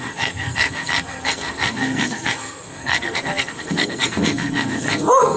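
A dog panting quickly, about three breaths a second, with one short, loud bark near the end.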